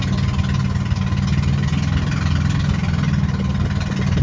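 A wooden passenger boat's engine running steadily with an even low hum, over a constant rush of wind and water.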